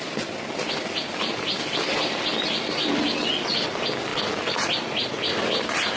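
Dry cement powder crumbling and sifting down through fingers into a plastic tub, a soft hiss with occasional sharp knocks of falling lumps. A bird chirps steadily in the background, short high chirps about four a second.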